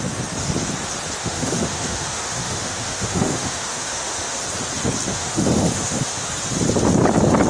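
Heavy tropical-cyclone rain hissing steadily on the street, with strong gusts of wind buffeting the microphone in irregular surges that are strongest near the end.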